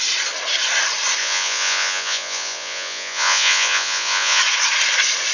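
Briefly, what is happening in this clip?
Garden hose spraying water, a steady hiss that swells and dips in loudness as the water runs over hair and clothes.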